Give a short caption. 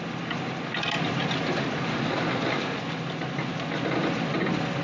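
Pickup truck engine idling steadily, with a few knocks and scrapes of a wooden plank being set against a tyre as a ramp.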